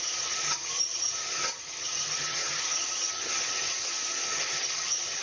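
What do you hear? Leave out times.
Cordless drill running on the top of an engine block: a couple of short runs.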